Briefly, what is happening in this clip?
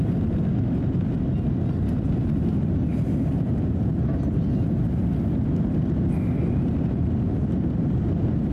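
Cabin noise of an Airbus A350-900 at takeoff thrust, heard from a window seat: the steady, deep noise of its Rolls-Royce Trent XWB engines and the airflow as the jet lifts off and climbs.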